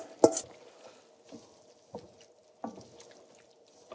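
A metal spoon clinks against a stainless steel bowl as seared ground pork is scraped out into a pan, two sharp clinks at the start. A few faint knocks follow, spaced about a second apart, as the pork goes into the sauce in the enameled cast-iron braiser.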